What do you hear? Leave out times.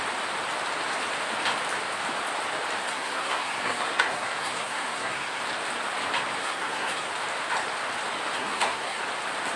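Steady rain falling.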